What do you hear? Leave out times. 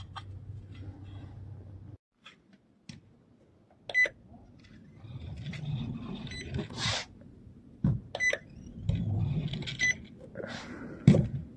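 DOERSUP Smart M20 handheld inkjet marking printer passed again and again across a speckled fibre ceiling tile.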